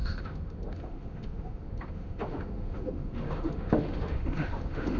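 Choppy water lapping and slapping against the hull of a small aluminium boat, with a steady low rumble of wind on the microphone and a few irregular light knocks and splashes in the second half.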